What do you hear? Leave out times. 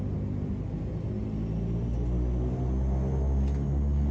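Dash 8 turboprop engine and propeller, heard from the cabin seat beside it, running steadily at low power.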